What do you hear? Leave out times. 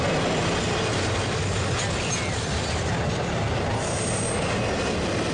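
Freight cars of a CSX intermodal train rolling past: a steady loud rumble of steel wheels on rail.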